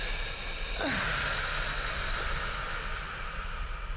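A person letting out a long exhale after holding a deep breath: a breathy hiss with a short falling sigh about a second in, trailing off toward the end.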